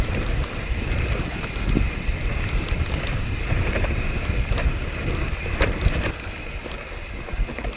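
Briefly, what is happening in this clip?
Mountain bike riding downhill over grass: wind rumble on the camera microphone and tyre noise, with scattered clicks and rattles from the bike and a steady high buzz.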